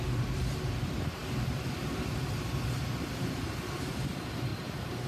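Steady low rumble of a heavy engine running, with a faint steady hum above it.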